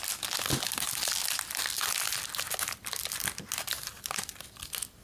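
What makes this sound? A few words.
cellophane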